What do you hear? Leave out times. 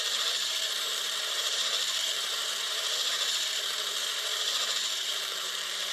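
A small electric motor driving the 3D-printed plastic gears of a spider robot's walking-leg mechanism, running steadily with a continuous gear grind. The new gears turn nice and smooth.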